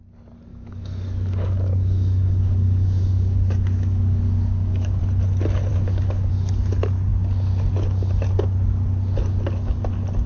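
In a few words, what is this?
engine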